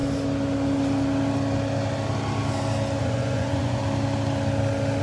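Mulching machine's engine running steadily at one even pitch.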